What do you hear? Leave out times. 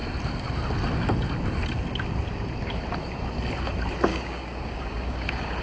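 Choppy water lapping and slapping against a plastic fishing kayak's hull, with wind rumbling on the microphone. Scattered sharp clicks and knocks run through it.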